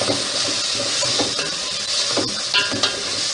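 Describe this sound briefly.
Diced carrots, onions and tomatoes sizzling in oil in a metal pot while a wooden spoon stirs and scrapes through them.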